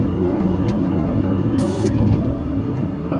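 Steady low rumble of a car's engine and tyres heard from inside the cabin while driving, with a brief hiss about two seconds in.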